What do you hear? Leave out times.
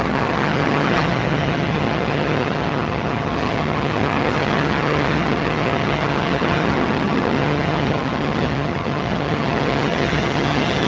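Steady wind rushing over the microphone of a camera riding along on a moving bicycle, an even noise with a few small bumps.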